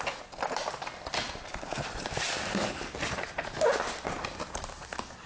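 Paper release backing being peeled off a foam traction mat and rustling, with irregular taps and knocks as the mat is handled and laid onto the jet ski's swim platform.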